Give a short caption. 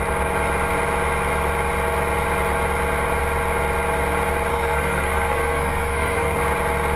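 Ultralight trike's engine and pusher propeller running steadily in cruise flight, one even drone, with the rush of air over the wing-mounted camera.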